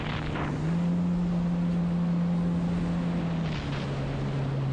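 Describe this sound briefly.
Motorboat engine running under way.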